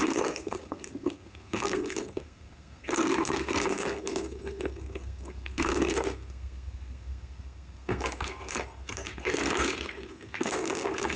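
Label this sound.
cat toy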